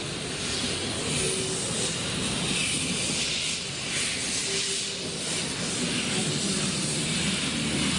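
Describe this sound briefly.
Prussian T18 (class 78) tank steam locomotive passing slowly at shunting speed with its wagons, steam hissing over the running of the wheels on the rails. It grows louder as it comes closer.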